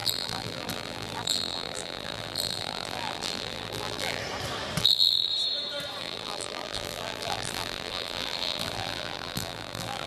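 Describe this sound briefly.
A basketball bouncing on a hardwood gym floor amid gym chatter.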